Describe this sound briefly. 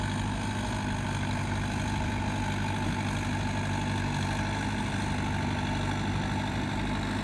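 Heavy diesel engine of earthmoving machinery running steadily under work.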